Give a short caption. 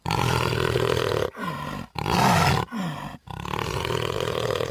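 Jaguar roaring over and over, a run of separate loud calls with short breaks between them.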